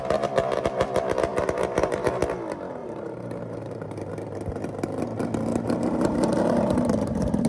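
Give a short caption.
Home-built Kawasaki S1 550 two-stroke four-cylinder engine, on open carburettors and open header pipes, running loud on a test run.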